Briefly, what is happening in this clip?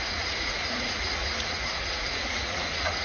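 Steady chorus of night insects.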